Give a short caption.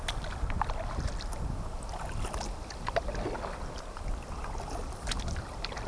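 Wind buffeting the microphone as a steady low rumble.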